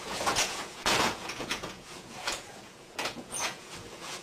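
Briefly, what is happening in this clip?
A run of irregular knocks and thumps, with three loud ones.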